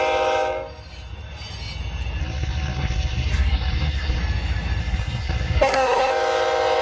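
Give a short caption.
Air horn of a CSX diesel locomotive sounding four blasts in the long, long, short, long pattern of a grade crossing signal.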